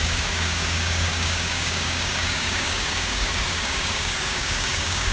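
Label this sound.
waterfall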